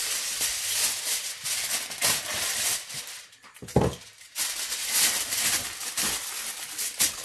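Aluminium foil crinkling and rustling as a sheet is spread and pressed by hand into a cooker pan, with one sharp thump about three and a half seconds in.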